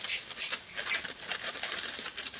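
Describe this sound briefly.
Crumpled aluminium foil crinkling as it is handled in the hands, a dense run of small crackles.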